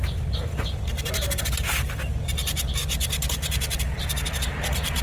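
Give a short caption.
Marker pen tip scratching along a javelin shaft in quick short strokes, coming in clusters with brief pauses, over a steady low hum.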